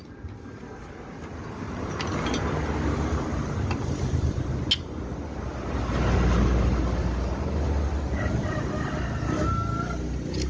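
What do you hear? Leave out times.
Motor traffic passing by in several slow swells that rise and fade, with a few sharp metal clinks of hand tools on the scooter.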